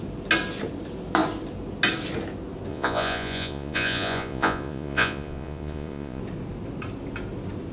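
Metal spatula scraping and stirring a thick chilli-tomato sambal in a wok, about seven strokes over the first five seconds, then only a faint tick or two.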